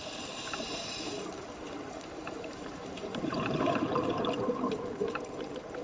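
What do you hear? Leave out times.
Scuba diver breathing through a regulator underwater.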